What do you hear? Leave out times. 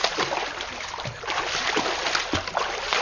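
Swimming-pool water sloshing in waves and splashing, irregular slaps and washes as earthquake shaking throws the water about.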